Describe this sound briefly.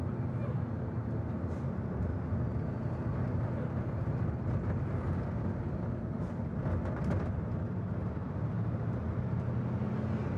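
Engine and road noise heard from inside a moving vehicle: a steady low engine hum over the rush of tyres and wind.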